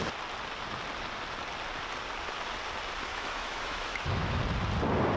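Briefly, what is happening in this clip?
Heavy rain pouring steadily onto a tarp shelter in a thunderstorm, with thunder rumbling.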